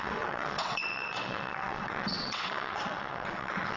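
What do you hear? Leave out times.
Table tennis rallies: the ball clicking off rubber-faced rackets and pinging as it bounces on the table, in quick irregular runs of hits with short pauses between points. Voices murmur in the background.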